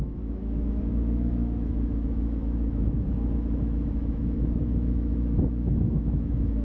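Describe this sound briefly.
McLaren 12C's twin-turbo 3.8-litre V8 idling steadily at a standstill, picked up by a camera mounted on the car.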